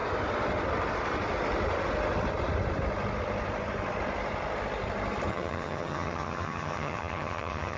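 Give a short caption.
John Deere 6600 self-propelled sprayer's engine running steadily.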